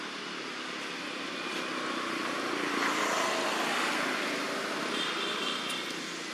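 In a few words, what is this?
vehicle engine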